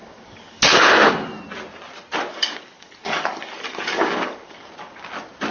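A Hatfield .410 single-shot break-open shotgun fires once about half a second in, a single sharp report with a short echo, shooting a handloaded 00 buckshot shell. After it come several lighter clicks and knocks as the action is broken open and the spent hull is handled.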